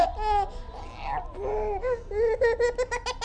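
Baby laughing: a loud squeal of laughter at the start, then a quick run of short rhythmic giggles in the second half.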